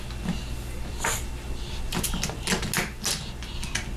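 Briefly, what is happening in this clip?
Wooden toy train cars and track pieces clicking and knocking together as they are handled, in irregular clacks.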